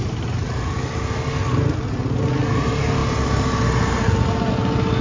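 KTM Duke 250 single-cylinder motorcycle engine running under way, with road and wind noise and a steady hum; the level builds gradually.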